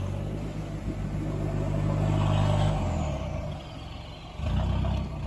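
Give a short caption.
Pickup truck engine revving hard in repeated surges as the truck churns through a deep mud hole, tyres throwing mud.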